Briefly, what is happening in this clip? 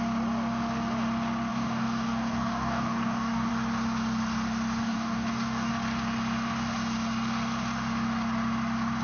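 Sakpattana KM AMT corn combine harvester running steadily while harvesting: an unchanging machine drone with a thin high whine above it.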